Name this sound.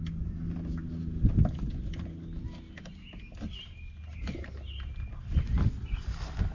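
power cord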